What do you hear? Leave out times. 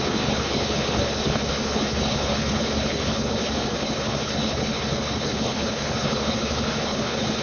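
Ninja Auto-iQ 1200-watt countertop blender running at full power, churning a thick mix of soaked cashews, cauliflower and coconut milk.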